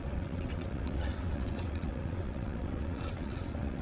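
Steady low hum of an idling car heard from inside its cabin, with faint crunching of someone chewing a crispy fried corn dog.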